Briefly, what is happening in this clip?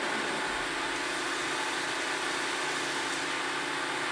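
Cincinnati Autoshape 175-ton hydraulic press brake running, its hydraulic pump and motor giving a loud, steady hum.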